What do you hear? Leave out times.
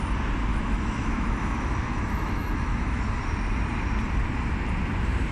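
Steady city road-traffic noise, an even hum of passing vehicles with no distinct events.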